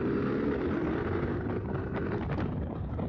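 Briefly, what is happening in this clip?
Motorcycle engine running as the bike is ridden, its revs rising and falling, with wind noise on the microphone.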